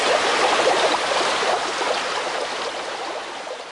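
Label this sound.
ambient noise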